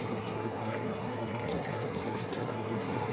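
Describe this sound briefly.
Prawn curry bubbling and simmering in an open pot on an induction cooktop, over the cooker's steady hum.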